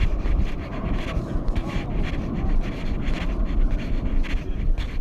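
Brisk footsteps along a subway platform, with a heavy low rumble on the microphone from the camera being carried at a walk.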